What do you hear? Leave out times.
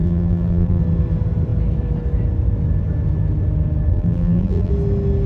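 Class 172 Turbostar diesel multiple unit heard from inside the passenger saloon: the underfloor diesel engine and transmission drone steadily over rumbling wheels on the track.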